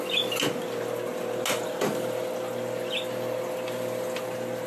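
Steady hum of a powered-on TRS-80 Model II computer's cooling fan and power supply, with three sharp clicks in the first two seconds and a couple of faint high chirps.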